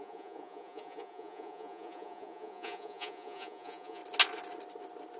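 Small clicks and taps of a screwdriver and a plastic plug being handled while fitting a plug onto a heavy power cord, with one sharp, louder click near the end.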